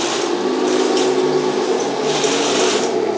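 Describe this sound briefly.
Henglong Tiger I RC tank driving: a steady mechanical whirring of its drive motors and gearbox, the pitch stepping up and down as it moves.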